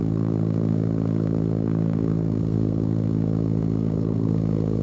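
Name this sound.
car exhaust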